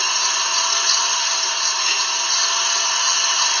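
Electric stand mixer running steadily, its wire whisk beating egg whites and sugar in a steel bowl as the meringue is whipped to stiff peaks.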